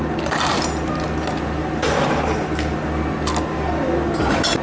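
Ice cubes tipped from a metal ice scoop into clear plastic cups, clinking and clattering in several separate bursts. The loudest come about half a second in and near the end.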